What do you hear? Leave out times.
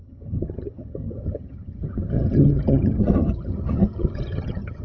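Scuba diver breathing through a regulator underwater.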